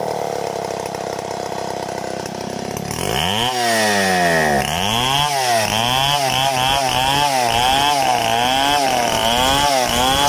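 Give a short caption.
Large two-stroke chainsaw ripping lengthwise through a molave log, running steadily under load.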